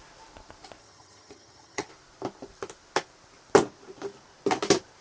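Hard plastic parts of a toy baby carriage knocking and clicking together as they are handled and fitted: a string of sharp knocks, the loudest a little after the middle, with a quick run of clicks near the end.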